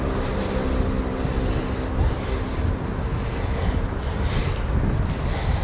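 Wind buffeting a handheld phone's microphone, a gusty low rumble, mixed with scratchy rustling from the phone being handled. A faint engine hum fades out in the first second or two.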